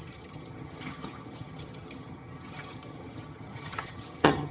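Hand kneading and squishing marinated chicken pieces with gram flour (besan) and rice flour in a stainless steel bowl: soft squelching and rustling, with one sharp knock near the end.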